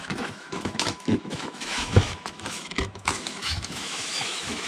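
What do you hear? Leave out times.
Cardboard packaging being handled: a printed figure box scraping and knocking as it is lifted out of its cardboard shipping box.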